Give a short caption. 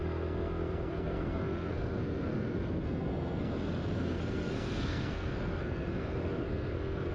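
Motorcycle engine running at road speed, its note dipping and rising again a couple of times, over a steady hiss of tyres on a wet road and wind.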